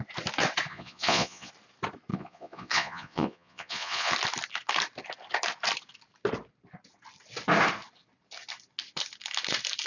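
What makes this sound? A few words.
card pack wrapper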